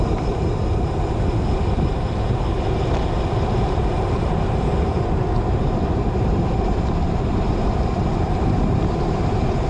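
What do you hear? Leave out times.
Wind rushing over a camera microphone while cycling on the road.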